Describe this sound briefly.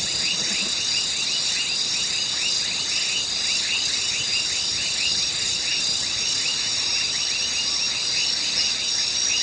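Night insect chorus of crickets and other insects: a dense, steady, shrill trilling, with a fast unbroken run of short falling chirps beneath it.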